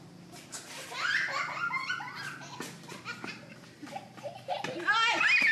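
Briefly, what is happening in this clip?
A toddler and a woman laughing and squealing without clear words.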